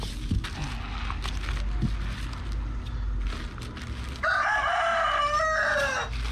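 A rooster crows once, one call of about two seconds starting about four seconds in and dropping in pitch at the end. Before it, light rustling and clicks from a plastic mailer bag being handled.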